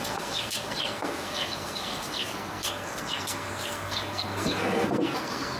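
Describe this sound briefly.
Minced beef sizzling in a pan.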